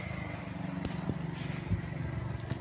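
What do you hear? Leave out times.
Insects chirring in one steady, unbroken high-pitched drone.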